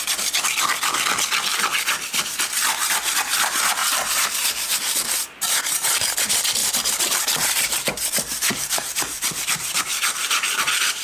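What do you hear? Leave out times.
Trowel working wet concrete in a wooden lintel form to drive out trapped air.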